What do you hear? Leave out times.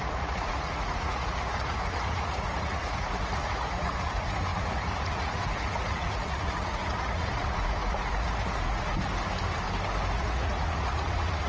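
Distant steam locomotive approaching with its train.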